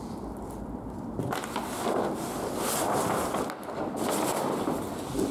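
Loose paper and cardboard litter rustling and crunching in about three short bursts in the middle, then once more faintly.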